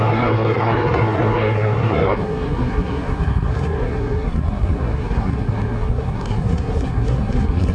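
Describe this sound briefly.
Douglas DC-3's twin radial piston engines and propellers droning steadily as it flies past, the tone sweeping and phasing as the aircraft moves overhead.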